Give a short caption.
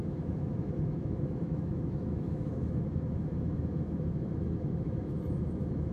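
Jet airliner cabin noise in flight: a steady low rush of engine and airflow sound through the fuselage, even in level.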